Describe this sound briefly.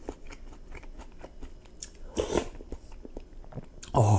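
Close-miked mouth sounds of a man chewing and crunching a Korean home-cooked meal of kimchi, rice and spicy stir-fried pork. Steady small clicks of chewing run through.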